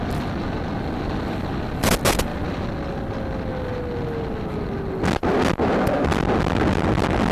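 Onboard sound of an RC model jet flying low: a steady rush of wind and airframe noise, with two loud crackling bursts about one and a half seconds in. A thin motor tone falls in pitch as the throttle comes back, and from about halfway the rushing gets louder and rougher as the plane is down at grass level.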